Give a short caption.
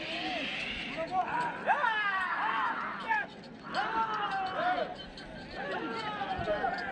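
Men shouting short, rising-and-falling calls over and over to urge on a pair of Ongole bulls dragging a stone block, over crowd voices.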